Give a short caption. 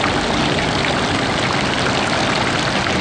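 Fountain water jets splashing into a stone basin in a steady rush.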